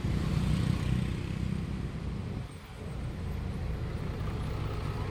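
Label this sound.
traffic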